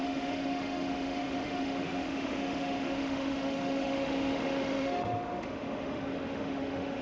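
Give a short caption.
A steady mechanical hum made of a few fixed tones.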